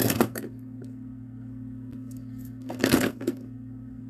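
Plastic pens and markers clattering against each other and the desk as they are handled, in two short bursts: one right at the start and one about three seconds in. A steady low hum runs underneath.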